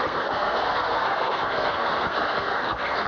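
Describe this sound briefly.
Steady crowd noise from an audience in a hall, a dense wash of sound with no single voice standing out.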